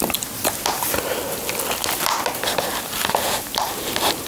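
Instant spicy stir-fried noodles being stirred and mixed with their sauce in a paper cup: irregular sticky, wet clicks and scrapes of the utensil against the noodles and the cup wall, several a second.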